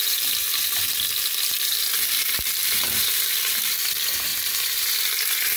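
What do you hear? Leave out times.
Pork ribs and pork belly pieces sizzling as they sear in the bottom of an open pressure cooker.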